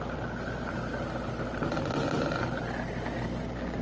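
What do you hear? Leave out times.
Handheld immersion blender running steadily in a thick gel-cream, a constant motor whir.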